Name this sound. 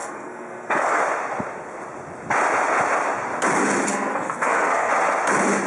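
shotgun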